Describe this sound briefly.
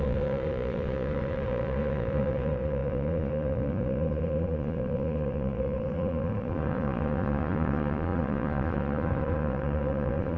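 Steady machinery drone from a moored river cruise ship's generators: a constant hum with a low rumble under it, unchanging in level.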